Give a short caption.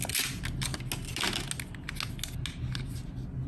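Plastic blister packaging of mechanical lead holder pencils being handled and opened.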